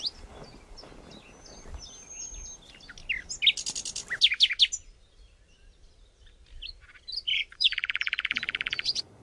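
Songbirds singing and calling: quick chirps and downward-sweeping whistles, with a fast high trill about three and a half seconds in and a lower, longer trill near the end.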